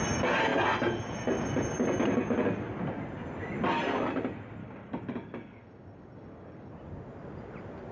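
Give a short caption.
Class 60 diesel locomotive and hopper wagons.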